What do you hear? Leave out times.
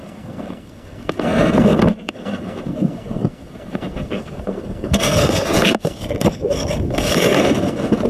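Wind rumbling on a worn camera's microphone.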